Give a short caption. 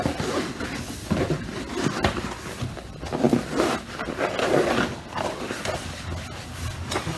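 A large rolled diamond-painting canvas being unrolled, lifted and smoothed flat by hand on a table: irregular rustling and crinkling of the stiff sheet, with rubbing of hands across its surface.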